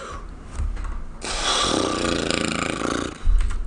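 A man's long, breathy laugh close to the microphone, lasting about two seconds, followed near the end by a short, louder breath.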